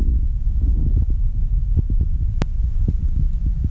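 A loud, steady low rumble with small faint ticks and one sharp click a little past the middle.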